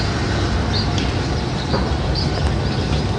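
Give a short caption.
Outdoor ambience: a steady low background hum with a few faint, scattered bird chirps.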